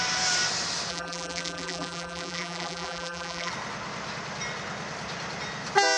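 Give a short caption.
Union Pacific diesel locomotive leading a stack train, approaching with a steady rumble.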